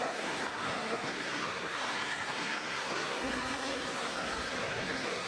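Several 1/10-scale electric off-road RC buggies racing on a dirt track: a steady mix of motor whine and tyre noise, with one short sharp knock about half a second in.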